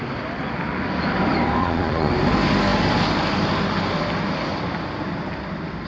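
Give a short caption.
A car passing close by.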